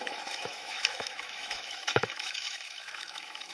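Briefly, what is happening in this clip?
Dirt bike engine running at low revs as the bike creeps over rock, with a few sharp knocks of the tyres and chassis striking the rock.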